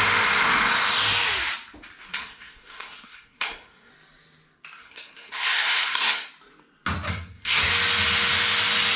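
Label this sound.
drill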